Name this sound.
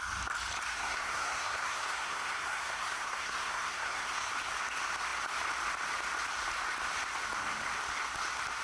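applause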